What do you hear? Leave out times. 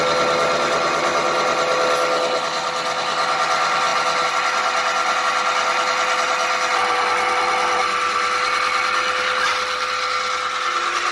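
Electric motor of a concrete block-making press running with a steady hum while another block is moulded.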